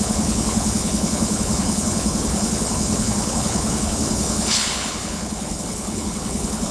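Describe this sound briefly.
Freight train boxcars rolling past: a steady rumbling drone of wheels on rail with a fast flutter.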